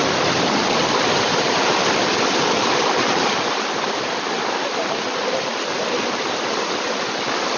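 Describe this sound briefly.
Fast-flowing floodwater rushing steadily.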